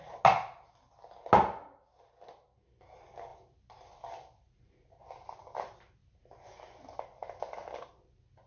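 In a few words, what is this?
hairbrush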